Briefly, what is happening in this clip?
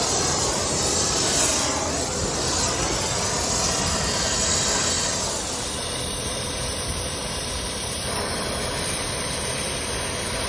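Brazing torch flame hissing steadily as it heats the copper refrigerant line joints on an AC compressor for brazing.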